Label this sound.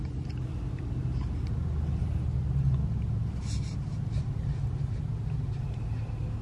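car engine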